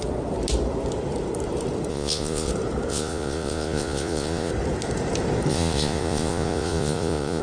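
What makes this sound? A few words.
crackling noise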